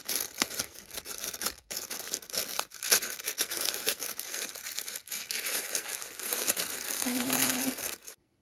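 Tissue paper crinkling and rustling as it is unfolded by hand, with many small sharp crackles; it stops abruptly near the end.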